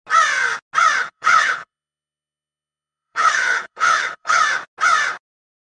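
Crow cawing: three caws in quick succession, a pause of about a second and a half, then four more, each caw falling slightly in pitch.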